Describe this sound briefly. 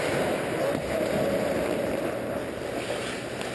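Ice hockey play close to the net: a steady scrape and hiss of skates on ice.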